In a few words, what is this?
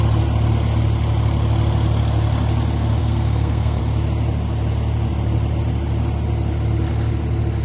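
tractor engine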